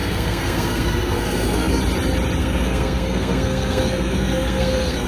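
Kobelco SK200 hydraulic excavator's diesel engine running steadily while it works.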